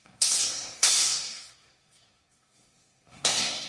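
Practice longswords clashing blade on blade during sparring: three sharp, bright strikes, two about half a second apart early and one more near the end, each with a short ring.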